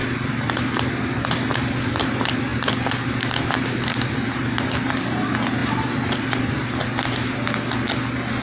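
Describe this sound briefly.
A fine needle pricking holes along the lines of a paper pattern.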